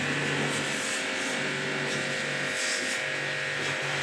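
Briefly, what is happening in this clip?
Pressure washer running: a steady hum from the pump under the loud hiss of its water jet spraying over a motorcycle engine and parts.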